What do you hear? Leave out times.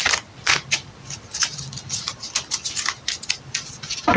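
A deck of tarot cards being shuffled by hand: irregular crisp card slides and taps.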